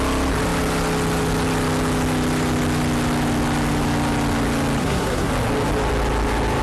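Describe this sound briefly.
Stock car's V8 racing engine running hard at speed, loud inside the cabin.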